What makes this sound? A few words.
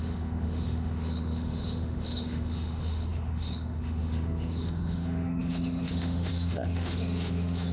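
chirping animal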